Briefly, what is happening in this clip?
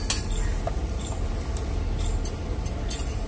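Arc welding a tack on a pipe joint.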